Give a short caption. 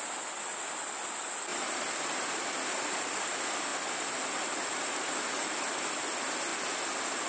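Shallow mountain stream rushing over granite rocks and small rapids, a steady wash of water noise with a constant high hiss above it.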